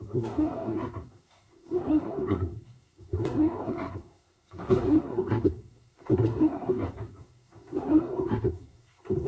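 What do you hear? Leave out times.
Samsung washing machine working its wash load back and forth.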